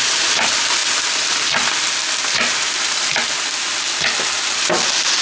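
Ground beef patties and mushrooms sizzling steadily in a frying pan, with a kitchen knife chopping lettuce on a wooden cutting board, a sharp chop about once a second.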